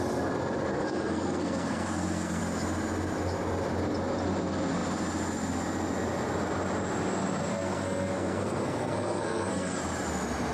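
TransPennine Express train running slowly into the platform, with a steady rumble of wheels and running gear. A thin, high squeal holds steady through most of it, then drops in pitch near the end as the train slows.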